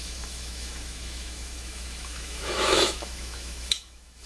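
Cream sauce simmering quietly in a stainless steel pan, with a short wet slurp about three seconds in as a fingerful of the sauce is tasted.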